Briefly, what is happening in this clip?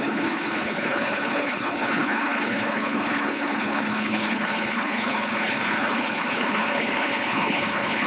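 Bread crumb production line running: electric motors and conveyor belts give a steady machine noise, with a few held tones that fade in and out.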